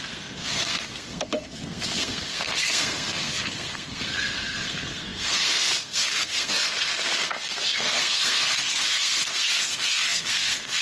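Irregular rustling and rubbing handling noise close to the microphone, with a sharp knock about a second in, growing louder and busier about halfway through.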